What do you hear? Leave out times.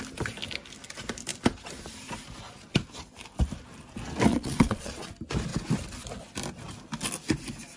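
Cardboard box, plastic wrapping and foam packing being handled and pulled open: a busy, irregular run of rustling, scraping and crackling.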